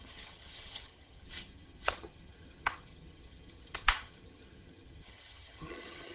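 Dressing and settling into bed: five sharp snap-like clicks over about two and a half seconds, the last two in quick succession, as the pajama top is fastened. Near the end comes a low rustling thump of a body settling onto the bedding.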